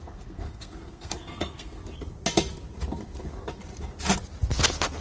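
Handling sounds as a charging hose is fitted to a refrigerant cylinder's valve: scattered clicks and knocks, a cluster of them near the end, over a low steady hum.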